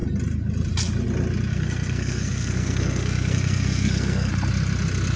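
Tractor engine running steadily as it pulls a plough through the field, a low even drone, with a sharp click about half a second in.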